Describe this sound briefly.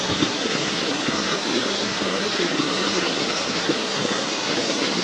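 A small mountain trout stream rushing steadily over a rocky riffle, running high after heavy rain.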